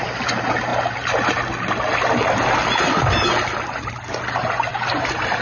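Water splashing and churning in a swim spa as a swimmer swims freestyle against its current, a little louder around the middle, with a faint steady low hum under it.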